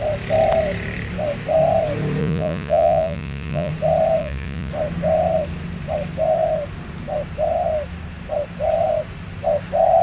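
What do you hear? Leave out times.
Spotted dove cooing.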